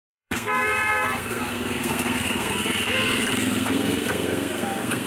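Busy street traffic: a vehicle horn toots briefly about half a second in, then a motorcycle engine runs steadily, loudest around the middle, over general traffic noise.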